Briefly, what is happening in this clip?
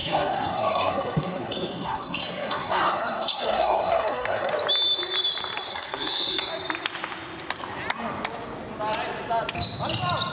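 Live basketball court sound: a ball being dribbled on a hardwood floor while players call out to each other, in a large, empty arena.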